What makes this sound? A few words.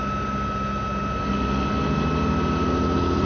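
fire truck engine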